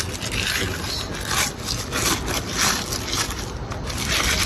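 Plastic packaging crinkling and rustling in irregular bursts as it is pulled and handled off a car window rain visor.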